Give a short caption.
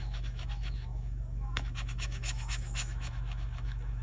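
Bottle opener scraping the latex coating off a paper scratch-off lottery ticket in quick back-and-forth strokes, in runs with a few short pauses, over a steady low hum.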